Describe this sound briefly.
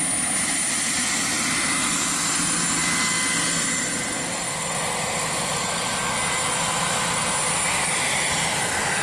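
Turbine-powered radio-controlled scale model Mi-24D Hind helicopter flying: a steady high turbine whine over the rotor noise.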